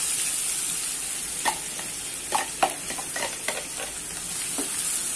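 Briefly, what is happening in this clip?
Chopped onions frying in hot groundnut oil in a non-stick kadai, a steady sizzle.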